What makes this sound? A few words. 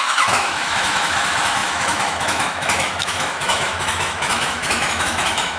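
motorcycle engine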